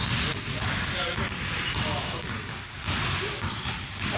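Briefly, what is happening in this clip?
Basketball bouncing and hitting the hardwood floor of a large gym during play, a string of sharp thuds throughout.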